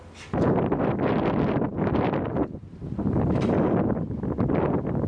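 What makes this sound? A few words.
wind noise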